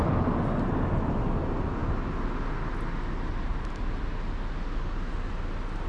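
Steady road noise of a car under way: engine and tyre rumble with no distinct events.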